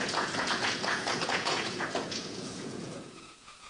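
A small audience clapping, a run of scattered hand claps that thins out and dies away about three and a half seconds in.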